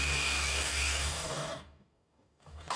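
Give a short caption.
PRIMERO electric circular saw fitted with a new PROACT blade, crosscutting a 2x4 board. The saw runs loud and steady through the cut.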